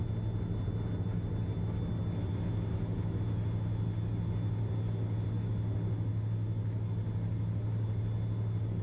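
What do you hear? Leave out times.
Diesel-electric freight locomotive engine running steadily: a loud, even low drone with a faint steady high tone above it.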